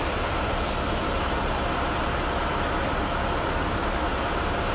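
Heavy diesel tow trucks idling, a steady, unchanging engine rumble.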